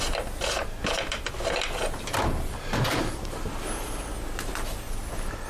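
A run of sharp clicks and knocks from tools and metal parts being handled, with a brief high squeak about four seconds in.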